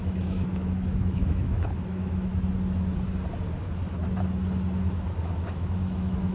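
Steady low mechanical hum, even in pitch, with light background noise and a faint click or two.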